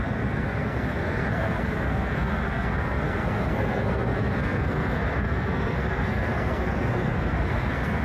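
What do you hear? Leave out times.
Steady rumble of airport background noise from distant aircraft and ground traffic, even throughout with no distinct events.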